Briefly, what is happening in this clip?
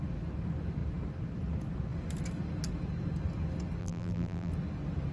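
Scattered small metal clicks and clinks of steel pliers and thin stainless steel shims against a threaded stainless steel sensor housing, over a steady low hum.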